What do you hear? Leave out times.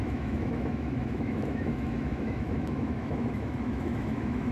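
Electric trains running on rails.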